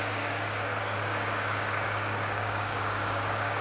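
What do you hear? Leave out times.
Ford 9700 tractor's 6.6-litre (401 cu in) six-cylinder diesel engine running steadily under load while pulling a five-bottom moldboard plow through the soil.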